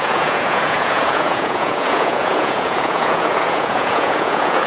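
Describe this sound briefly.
Steady loud rushing of wind and machinery on the deck of a ship under way, an even noise with no distinct events.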